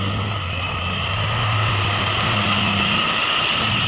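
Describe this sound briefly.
Loaded Hino three-axle dump truck's diesel engine pulling away under load, its pitch rising as it revs up and the sound growing louder before settling into a steady pull.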